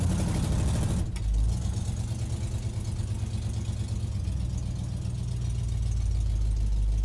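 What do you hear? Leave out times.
1979 Jeep J10's AMC 360 V8 running through dual straight pipes as the truck is driven, a deep exhaust note heard from inside the cab, rising and falling slightly in loudness.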